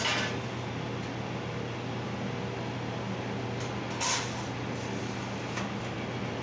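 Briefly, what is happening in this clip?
Press brake running with a steady motor hum while steel sheet is handled and bent in it, with several sharp metallic clanks as the sheet is pushed against the tooling and the bend is made.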